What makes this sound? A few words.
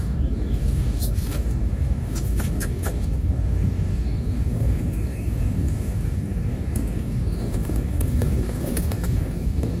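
crow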